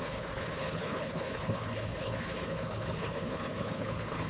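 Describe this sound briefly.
JCB backhoe loader's diesel engine running steadily as the machine drives through floodwater, heard from the cab, with the steady rush and splash of water pushed aside by the front bucket.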